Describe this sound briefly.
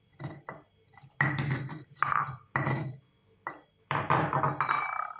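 Stone pestle scraping and knocking against a stone mortar as it stirs water into freshly ground spice paste.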